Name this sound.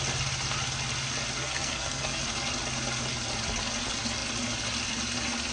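running water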